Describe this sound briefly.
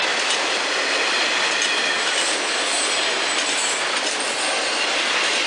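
A freight train's cars rolling past at track level: a steady clatter of wheels over rail joints, with short high wheel squeals several times.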